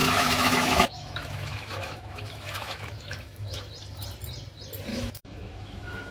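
Water pouring from a tap onto a heap of amaranth leaves for about a second, then stopping, followed by irregular drips and small splashes as the wet leaves settle; the sound drops away abruptly about five seconds in.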